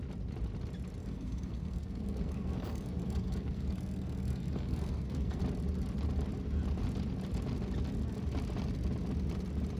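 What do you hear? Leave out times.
Vehicle engine running steadily with tyre and road noise as it drives along a brick-paved driveway, heard from inside the cabin.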